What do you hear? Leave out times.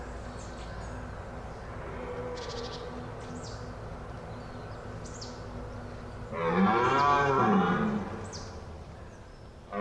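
Red deer stag giving its rutting roar.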